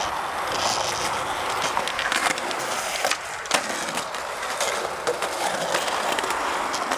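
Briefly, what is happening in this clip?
Skateboard wheels rolling on rough concrete, a steady loud grinding roll, with a few sharp clacks of the board scattered through it.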